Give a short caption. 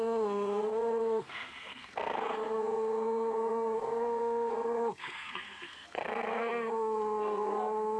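Shaggy dog howling: three long, held howls, each wavering slightly in pitch, with short breathy gaps between them.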